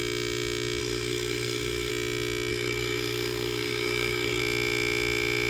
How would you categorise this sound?
Sound effects > Objects / House appliances